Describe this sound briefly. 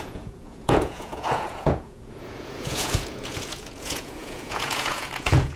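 Cardboard kit box opened by hand, with plastic packaging crinkling and rustling as the bagged contents are pulled out, and irregular knocks as items are set down on the table.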